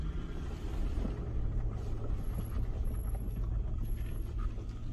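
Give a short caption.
Toyota FJ Cruiser's 4.0-litre V6 running at low revs while the truck crawls over a rough dirt track.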